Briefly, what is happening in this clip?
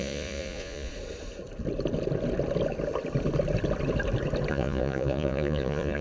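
Scuba diver breathing underwater through a regulator.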